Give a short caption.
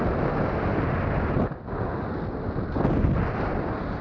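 Wind rushing and buffeting over the microphone of a tandem paraglider in flight.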